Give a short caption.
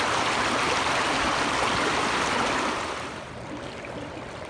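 Shallow river rapids rushing and splashing over rocks close by, a steady loud rush of water.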